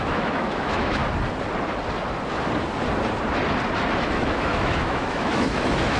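Wind buffeting the microphone over water rushing and splashing along the hull of a heeled racing sailboat sailing fast on a reach. It is a steady, loud rush with no engine and no voices.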